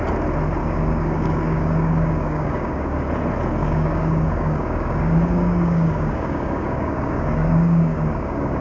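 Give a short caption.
Diesel engine of a Komatsu D31P crawler bulldozer working under changing load.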